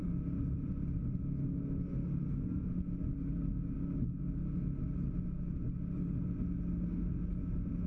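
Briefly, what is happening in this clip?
Scarab performance boat's inboard engine running steadily under way, a loud, even drone over a low rush of wind and water.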